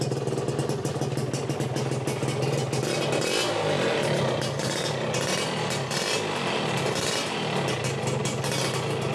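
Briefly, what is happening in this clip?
Suzuki Satria 120 RU's two-stroke single-cylinder engine idling through a Malaysian AHM (Ampang Hoong Motor) exhaust.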